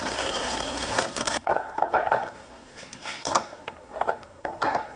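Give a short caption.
Wood being worked by hand.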